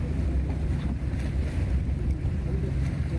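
Steady low rumble of wind buffeting the microphone on a seawall, with the sea behind it.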